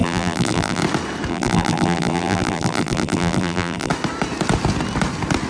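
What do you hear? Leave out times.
Aerial fireworks display.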